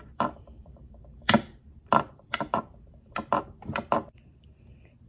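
Sharp plastic clicks and snaps from a small Kinder Joy toy launcher being fitted together and handled on a tabletop, about ten in the first four seconds, one a little after a second and a half the loudest.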